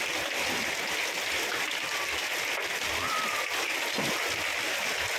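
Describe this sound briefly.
Heavy rain mixed with hail pelting a flooded rooftop terrace and rows of plastic plant pots: a dense, steady patter and splash.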